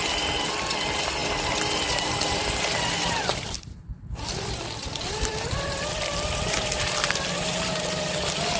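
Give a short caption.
Micro 1/24-scale RC crawler's small electric motor and gears whining, the pitch shifting up and down with throttle.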